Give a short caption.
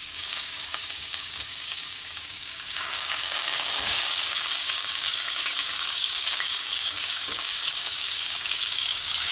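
Pieces of marinated rohu fish sizzling in hot soybean oil in a frying pan.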